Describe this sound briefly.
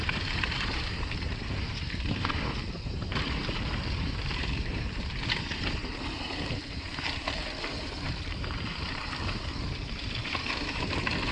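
Wind buffeting the camera microphone over the tyres rolling on a dirt trail, with frequent clicks and rattles from a mountain bike riding down a bike-park trail.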